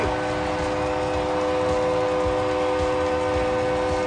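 Arena goal horn sounding a steady train-horn chord of several notes, held unbroken throughout after a Reign goal.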